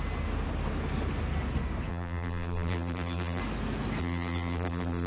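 Heavy diesel earthmoving machinery running with a loud, steady low rumble.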